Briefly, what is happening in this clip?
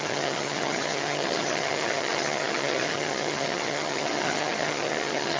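Steady rain falling, an even, unbroken patter with no changes in level.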